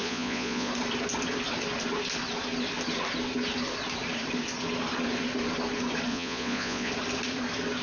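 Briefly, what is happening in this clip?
Light rustling and a few sharp little taps from hands tying pieces of smoked meat and leaf-wrapped bundles with thin bamboo ties. Underneath runs a steady hiss with a low hum.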